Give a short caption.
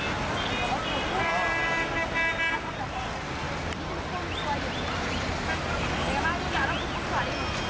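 Voices of people talking and shouting over steady city traffic.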